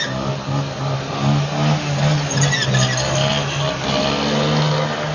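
Quad bike (ATV) engine held at high revs in a wheelie, its note swelling and easing with the throttle. A brief burst of higher, harsher sound comes about halfway through.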